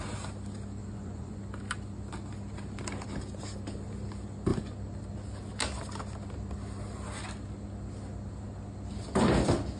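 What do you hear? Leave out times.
A cardboard shipping box being opened by hand.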